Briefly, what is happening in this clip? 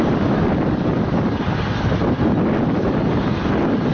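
Aérospatiale AS 332 Super Puma helicopter running on the ground: steady twin-turbine whine and main-rotor noise at a constant pitch.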